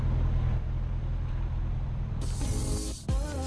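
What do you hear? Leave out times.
Cessna 172's piston engine running at idle, heard inside the cockpit as a loud steady low hum.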